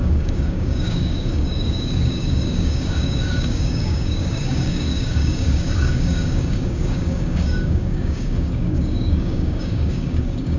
Soundscapes > Urban
metro ride through a small tunnel
A portion of a metro ride out of Newcastle. Recorded on a Zoom H2n.
city, newcastle, chatter, publictransport, metro, announcement, urbanlandscape, train, zoom